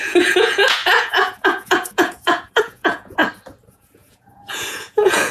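Hearty human laughter: a fast run of rhythmic 'ha' pulses, about three or four a second, for about four seconds, then a few quieter, breathier laughs after a short pause.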